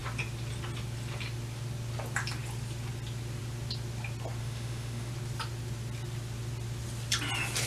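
A person drinking from a 2-liter plastic bottle: faint swallowing and small liquid clicks over a steady low hum, then a louder rush of noise with a sharp knock near the end.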